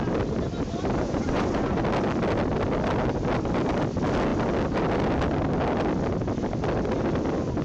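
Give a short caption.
Strong wind buffeting the microphone on the open deck of a moving boat, a loud, constant rushing roar with water and hull noise underneath.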